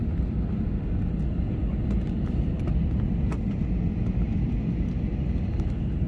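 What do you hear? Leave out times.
Steady low rumble of a jet airliner's engines and airflow heard inside the passenger cabin, with a few faint clicks.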